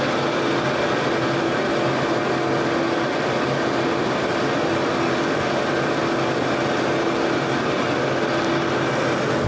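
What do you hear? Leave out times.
Broan/NuTone ceiling exhaust fan running steadily: a motor hum with a steady rush of air.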